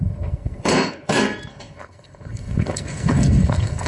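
Two pistol shots fired in quick succession, about half a second apart: a double tap.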